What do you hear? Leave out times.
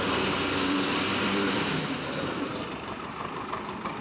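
A motor vehicle engine running with a steady hum.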